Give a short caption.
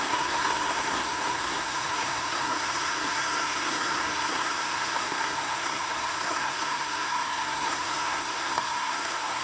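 Ryobi CS1800 18-volt battery chainsaw with a 10-inch bar running steadily while cutting into a tree stump: an electric motor whine with the chain rasping through the wood.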